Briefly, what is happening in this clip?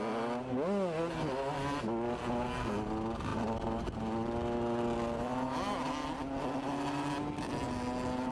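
KTM 125 two-stroke motard engine ridden hard through the gears.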